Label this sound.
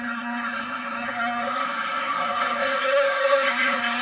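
temple bell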